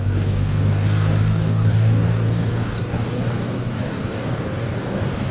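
A motor vehicle's engine running as a steady low hum. It grows louder about a second in and eases off after.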